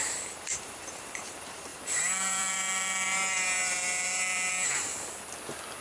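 Small electric motor of a two-AA battery-powered pet nail grinder buzzing. A short run dies away right at the start, then a click. The motor is switched on again for about three seconds, steady in pitch, then winds down.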